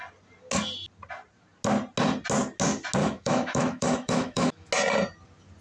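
Meat tenderizer with a ridged metal head pounding a thin slice of raw meat on a wooden cutting board: a couple of single blows, then a fast run of about a dozen knocks, roughly four a second, that stops about five seconds in.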